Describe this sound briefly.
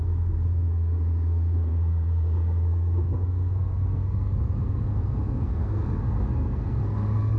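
Motorbike engine running at road speed.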